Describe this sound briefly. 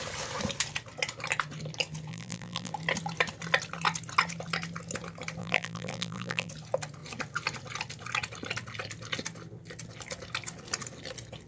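A dog eating a wet meal of pasta and beans from a plastic tub: fast, irregular wet lapping, chewing and smacking, with small clicks against the tub.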